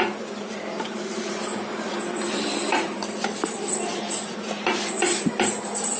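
Wooden rolling pin rolling and knocking on a wooden chapati board as spinach dough is rolled out and flipped by hand in flour, with a handful of sharp taps scattered through, over a faint steady hum.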